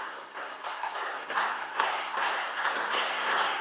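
Table tennis rally: the plastic ball clicking sharply off the bats and the table, about two to three strikes a second, with a short ring of hall echo after each.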